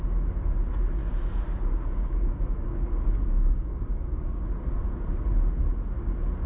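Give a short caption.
A car driving along the road, giving a steady low rumble of tyre and engine noise.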